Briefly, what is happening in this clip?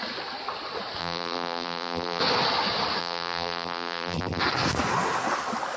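Two elephants fighting in a muddy stream, churning and splashing the water.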